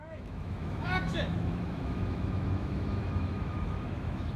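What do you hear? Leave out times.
Steady low rumble of a vehicle engine running.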